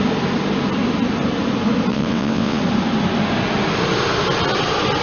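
Steady rush of a furnace-type blower fan in a water-to-air heat exchanger, pushing air from the outdoor wood boiler's hot-water coil through the plenum into the house ductwork. It grows a little brighter and louder from about four seconds in.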